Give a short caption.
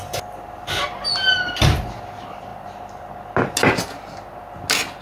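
Kitchen clatter of a pizza being taken out of the oven.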